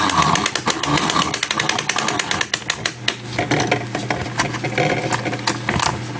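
Hand-cranked mainspring winder clicking rapidly as a clock mainspring is wound up into its clamp; the clicking thins out and stops about three seconds in, followed by a few scattered clicks.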